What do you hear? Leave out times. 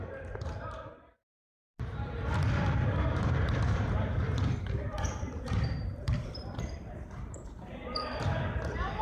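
Basketballs bouncing on a gym floor among indistinct voices in a large echoing gym.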